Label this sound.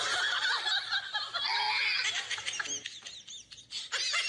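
laughter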